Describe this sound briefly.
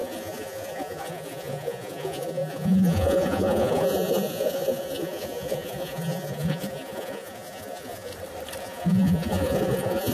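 Scuba regulator breathing underwater.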